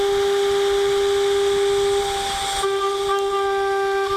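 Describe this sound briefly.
HSD 10 hp router spindle driving a 1/2" double spiral end mill through 6061-T6 aluminium plate. It makes a steady high whine with overtones over the hiss of the oil-mist coolant nozzles.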